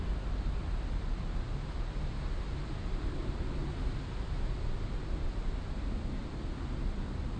Heemstedestraat, Amsterdam, Netherlands - (293) Metro Platform above ground
Binaural recording of a metro platform above ground.
Recorded with Soundman OKM + Sony D100
Noord-Holland, Nederland, 15 September 2017, 16:44